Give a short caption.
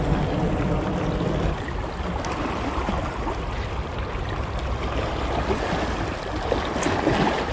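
Seawater washing and lapping against the rocky shore, with wind rumbling on the microphone.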